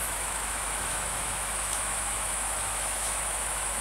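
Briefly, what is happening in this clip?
Insects trilling in the grass: a steady, unbroken high-pitched drone.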